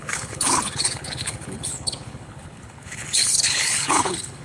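Monkeys scuffling at close range on sandy ground: a few short, high calls from a young monkey, with a louder stretch of scraping and rustling a little past the middle.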